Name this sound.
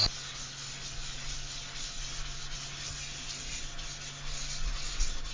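sanding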